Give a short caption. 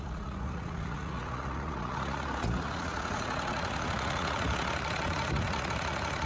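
2005 International 4300 truck's diesel engine being started.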